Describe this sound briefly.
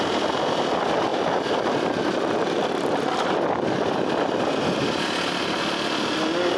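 Motorcycle ridden along a street, its engine under the rush of wind over the microphone.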